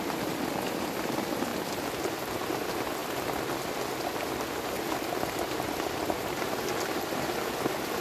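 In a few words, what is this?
rain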